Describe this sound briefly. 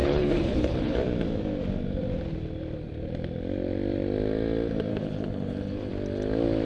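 Dirt bike engine revving up and down as it rides a trail.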